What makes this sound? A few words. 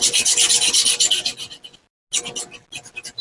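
marker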